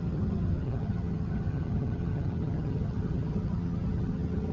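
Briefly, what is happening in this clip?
Link-Belt 75RT rough-terrain crane's diesel engine running steadily under load while hoisting a scissor lift, heard from inside the operator's cab.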